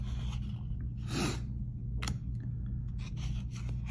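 2022 Topps Series 1 baseball cards sliding and rubbing against each other as they are flipped from the front to the back of a stack in the hands: several short papery swishes, with one sharp click a little after two seconds in.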